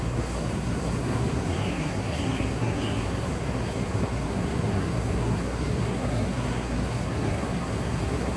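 Taoyuan Airport MRT commuter train, an electric multiple unit, rolling slowly along the platform: a steady rumble of wheels and running gear with a faint electric hum. Three short high squeaks come about one and a half to three seconds in.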